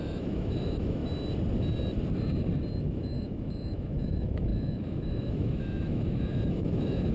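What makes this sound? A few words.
variometer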